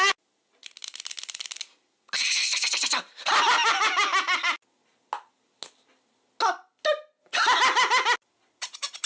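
A man's voice: loud, high-pitched bursts of exaggerated laughter about three times, between them rapid runs of mouth-made clicks and a short hiss, the kind of sounds made when imitating objects by mouth.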